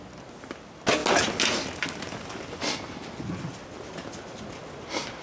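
A bow shot at a wild hog: a sharp, loud crack about half a second in with a second crack right after, as the bow fires and the arrow strikes. A quick scatter of smaller cracks and knocks follows as the hogs bolt off.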